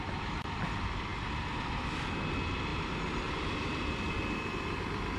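A motor vehicle engine running steadily: a low rumble with a faint, steady high whine over it.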